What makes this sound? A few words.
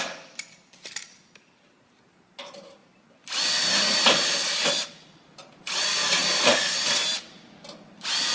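impact driver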